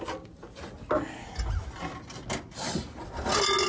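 A metal exhaust pipe being handled and fitted with hanger wire: a sharp knock about a second in, small clinks, and rubbing and scraping near the end.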